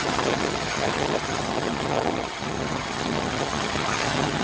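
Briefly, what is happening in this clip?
Floodwater rushing and splashing against a Land Cruiser as it wades through, with wind buffeting the microphone.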